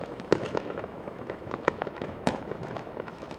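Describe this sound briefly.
Fireworks display going off.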